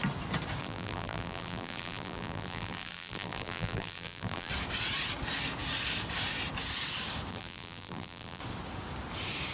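A fishing pole being shipped out, its sections sliding through the angler's hands: a string of short, rough rubbing hisses, starting about two seconds in and coming irregularly.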